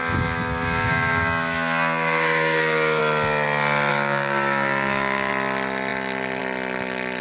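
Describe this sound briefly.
Radio-controlled P-40 Warhawk model plane flying past overhead, its engine and propeller droning. The pitch and loudness rise and fall as it passes.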